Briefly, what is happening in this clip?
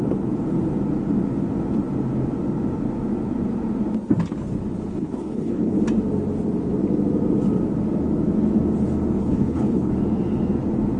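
A car being driven slowly, heard from inside the cabin: a steady low rumble of engine and tyres on the road.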